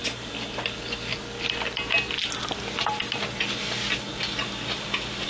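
Scattered small clicks and ticks, several close together about one and a half to three seconds in.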